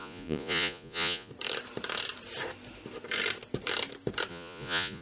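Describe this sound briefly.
Adhesive tape runner being run over the back of a paper card panel in a string of short strokes, a ratcheting rattle with each stroke.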